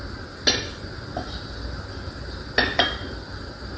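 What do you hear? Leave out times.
A few light clinks of a small cup against its saucer.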